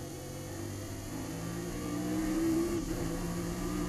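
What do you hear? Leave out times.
Chevrolet Nova race car's V8 engine under full throttle, heard from inside the cockpit.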